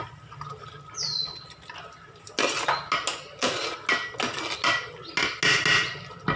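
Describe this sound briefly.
Steel spoon stirring soaked long-grain rice through simmering biryani liquid in a large metal pot: repeated knocks and scrapes of the spoon against the pot, with wet swishing of rice and water.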